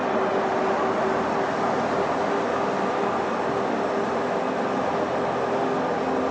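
Loud, steady machine noise with a constant hum running under it, with no breaks or knocks.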